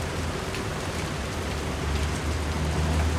Ladies Mile - Ladies Mile Vs Weedwacker